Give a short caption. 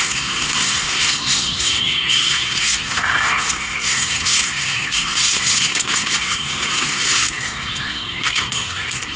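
Intermittent rustling and soft clicks of small objects and clothing being handled inside a tent.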